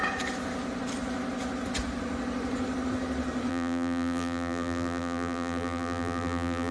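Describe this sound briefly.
Spindle moulder with its mounted power feeder running without any wood, giving a steady electric-motor hum.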